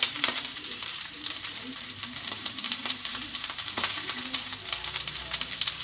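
Small potato patties (aloo tikki) frying in desi ghee on a hot tawa: a steady sizzle with many small crackling pops.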